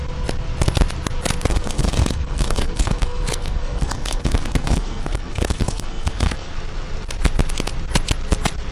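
Heavy rain pelting a car's windshield and roof, heard through a dashcam's microphone as a dense, irregular crackle of drop impacts. It cuts off abruptly near the end.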